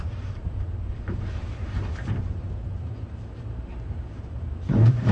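A large truck hood being shifted about on a wooden trailer deck: light knocks, then a loud scraping grind about five seconds in, over a steady low rumble.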